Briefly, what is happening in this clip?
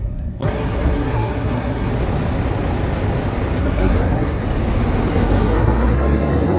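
Road traffic heard from a moving bicycle: a steady, loud rush of passing vehicles and riding noise.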